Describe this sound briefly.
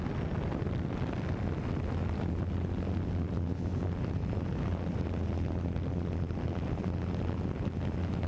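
Multirotor drone's electric motors and propellers whirring steadily close to the onboard camera's microphone.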